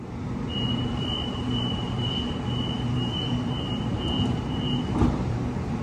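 Electric train at a station: a steady low hum with a thin, steady high whine for about four seconds, and a single click a little past the middle.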